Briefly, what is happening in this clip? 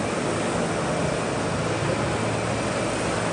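Radio-controlled Vario CH-47 Chinook scale model helicopter hovering low: its two rotors and drive run steadily, a continuous low hum under a rush of blade noise.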